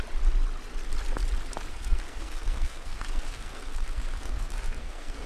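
Steady running, splashing water at a garden pond, with a low rumble underneath.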